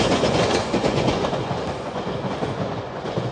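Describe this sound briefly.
JR Shikoku 8000 series limited express electric train, in white Anpanman livery, passing and moving away, its wheels clacking over the rail joints.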